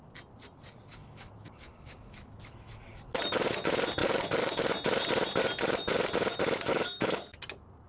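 A pneumatic impact wrench runs a front axle nut down onto a Chevy Cobalt's wheel hub, rattling loudly for about four seconds with a thin air whine over the hammering. Before it comes a run of light, regular clicks as the nut is turned on, and a few separate sharp clicks follow near the end.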